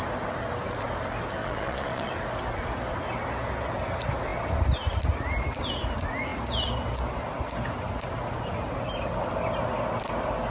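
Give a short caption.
Outdoor ambience: a small bird gives quick falling chirps in twos and threes, in two bouts, over a steady low rumble with scattered faint clicks.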